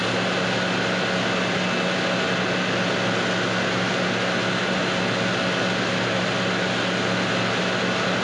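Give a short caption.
Steady, loud drone of factory machinery: a constant hum with several fixed tones over a dense mechanical noise.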